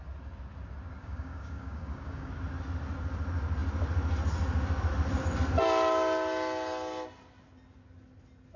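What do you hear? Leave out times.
Air horn of a CSX diesel freight locomotive sounding in repeated long blasts.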